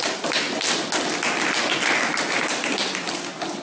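A small group clapping: many quick, irregular hand claps that tail off near the end.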